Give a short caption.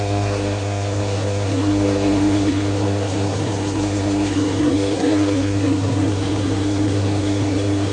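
Honda K20 Type R four-cylinder engine in a Civic EK running on a chassis dyno.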